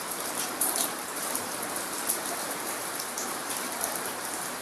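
Heavy rain falling steadily, an even hiss with a few sharper drop splashes, notably about one and two seconds in.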